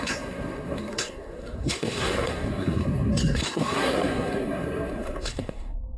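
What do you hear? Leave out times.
Rifle fire from a PTR 91, a .308 semi-automatic battle rifle, heard from down by the targets: a string of sharp cracks, several in close pairs, as rounds strike a paper target and a hanging steel plate, which gives a brief metallic ring after some hits.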